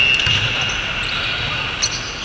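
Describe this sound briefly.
Volleyball play on an indoor court.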